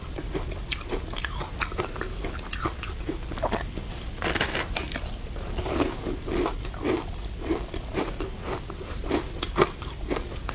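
Biting and chewing through a frozen block of shaved ice coated in matcha powder: a run of irregular crisp crunches and crackles, thickening into steady chewing about halfway through.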